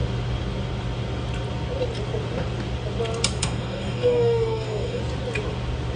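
Thin metal chopsticks clicking against each other and the pot as noodles are stirred and lifted for eating, with a few sharp clicks about three and a half seconds in. A steady low hum runs underneath.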